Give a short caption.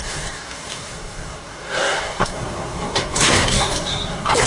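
A storm door being opened.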